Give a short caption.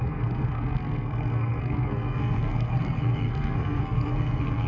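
Steady wind rush and tyre hum from a bicycle riding on asphalt, picked up by a camera mounted on the bike, with scattered light ticks and knocks from the road surface.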